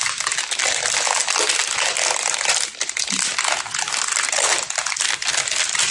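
Thin clear plastic bag crinkling and crackling as hands work it off a strip of diamond-painting drill sachets, a busy run of crackles with short pauses.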